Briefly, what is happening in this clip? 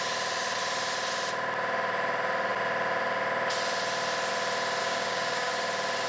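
Gravity-feed paint spray gun hissing as a light first coat goes onto a plastic bumper cover.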